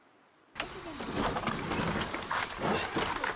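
A motorcycle engine starting and running for about three seconds, with uneven sharp pulses, then cut off abruptly.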